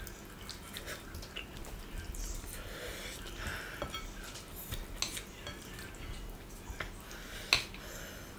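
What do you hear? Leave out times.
Eating by hand from ceramic bowls: fingers mixing rice and picking at pork and snails.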